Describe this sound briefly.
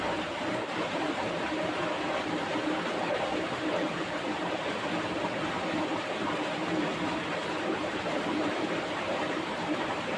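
Swift, shallow rocky stream rushing over stones close by: a steady, unbroken noise of fast white water.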